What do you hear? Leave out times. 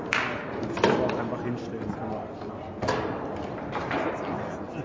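Ullrich Sport foosball table in play: sharp, irregular knocks and clacks as the ball is struck by the rod figures and hits the table walls, with the rods banging now and then, about a dozen hard hits over a murmur of voices.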